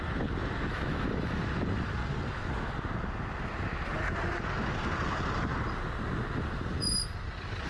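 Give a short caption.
Wind and road noise from a Kugoo G-Booster electric scooter riding along a city road, heard from a camera beside its front wheel, with traffic around.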